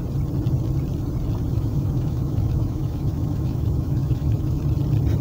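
Steady low rumble of a Kia Forte's engine and tyres heard from inside the cabin as it drives along a narrow paved road.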